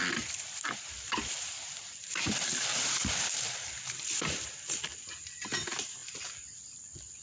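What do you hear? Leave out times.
Pole-mounted harvesting chisel chopping into an oil palm's frond bases and bunch stalk: a run of sharp chops and knocks.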